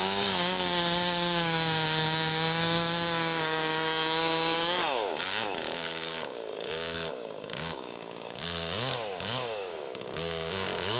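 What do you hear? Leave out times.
Farmertec Holzfforma two-stroke chainsaw cutting through a large, dry hardwood log at full throttle.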